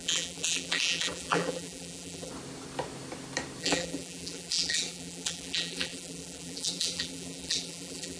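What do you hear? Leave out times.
Metal spoon stirring cornstarch into water in a small glass bowl, making faint, irregular clicks and clinks against the glass.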